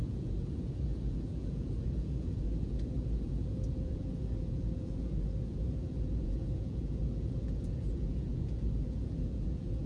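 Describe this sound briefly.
Steady low drone of an airliner cabin in flight: jet engine and rushing airflow noise heard from inside.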